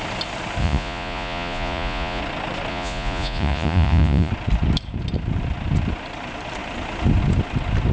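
Fire pump engine running steadily, with wind buffeting the microphone in low gusts. A few sharp clicks come around the middle.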